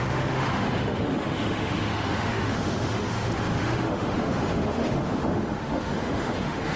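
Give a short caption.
Loud, steady road traffic: cars and trucks going by, with a low engine hum under the rush of tyre and engine noise.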